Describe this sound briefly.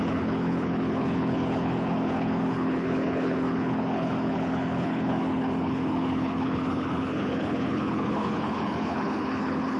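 Tractor-driven canola thresher running at a steady speed: a constant machine drone from the engine and the spinning drum, pulleys and belts.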